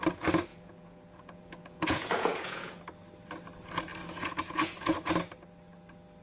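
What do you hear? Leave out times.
Hard plastic Lego parts clicking and rattling irregularly as they are handled, with three short louder rattling bursts.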